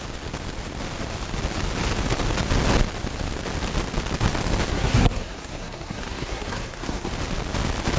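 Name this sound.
noise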